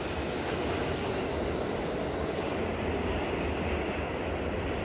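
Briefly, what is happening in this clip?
R42 subway cars running as a garbage (refuse) train through an underground station without stopping, with a steady rumble and clatter of wheels on rails.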